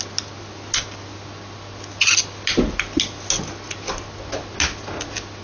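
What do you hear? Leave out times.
Irregular small clicks and light knocks of the metal and plastic parts of a microwave-turntable synchronous motor being pried and handled apart by hand.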